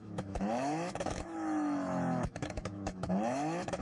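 BMW E46 coupe's modified, loud exhaust as the engine is revved twice while standing, each rev a quick rise in pitch followed by a slow fall, with sharp pops and crackles between the revs.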